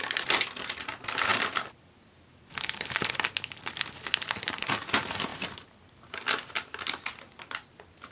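Doritos 3D snack bag crinkling in the hands as it is handled, opened and reached into for a chip. It comes in three bursts of rustling with short pauses between them.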